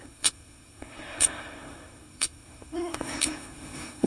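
Bedside alarm clock ticking, sharp single ticks about one a second. This is the strange tick-tock that keeps the listener awake at night.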